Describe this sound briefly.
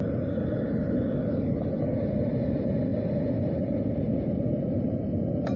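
Propane burner running.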